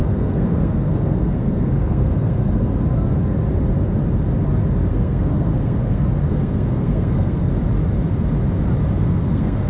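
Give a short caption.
Steady cabin noise inside an Airbus A319 on descent: engine and airflow noise, heavy in the low end, with no breaks.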